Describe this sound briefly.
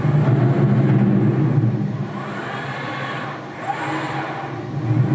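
KUKA KR120 industrial robots' servo motors and gearboxes whining as the arms move, the sound swelling and fading in repeated waves with a pitch that rises and falls as each motion speeds up and slows down. A thin steady high whine runs underneath.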